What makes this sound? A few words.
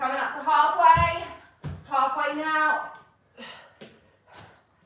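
dumbbell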